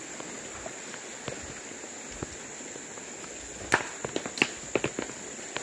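Footsteps on loose river stones, with sharp clacks of rock against rock: a few scattered steps at first, then a quicker run of clacks about four seconds in. A steady high-pitched drone runs underneath.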